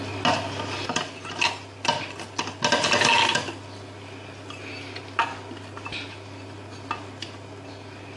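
Chopped onion, garlic and pepper pieces dropped by hand into a plastic blender jar, knocking against the jar and the glass bowl. The knocks come singly at first, bunch into a clatter about two and a half to three and a half seconds in, then thin out to a few light taps over a faint steady hum.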